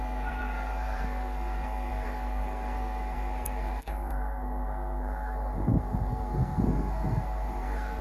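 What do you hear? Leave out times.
Diesel locomotive engine giving a steady drone as it approaches hauling a passenger train.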